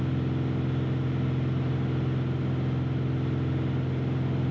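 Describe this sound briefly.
Airplane engines and airflow heard inside the passenger cabin in flight: a loud, steady drone with a low hum and a few held tones over an even rush, unchanging throughout.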